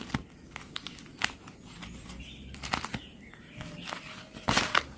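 Plastic mailer packaging being handled and opened, crinkling, with scattered sharp crackles and the loudest cluster near the end.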